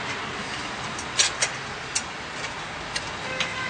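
A few faint, scattered metallic clicks as chain-link wire and clamps are handled against a steel chain-link gate frame.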